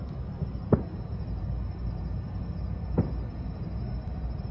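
Distant fireworks bursting: three dull booms, about a second and then two seconds apart, over a steady low rumble.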